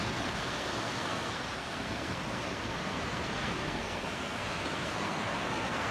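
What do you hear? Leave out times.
Ocean surf breaking on a sandy beach.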